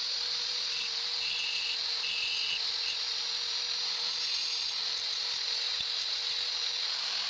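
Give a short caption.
Handheld electric angle grinder with a cutting disc running steadily with a high whine, used to trim a motorcycle step-grill bracket.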